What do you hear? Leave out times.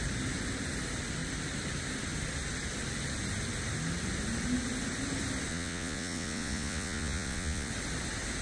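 Steady rush of city road traffic.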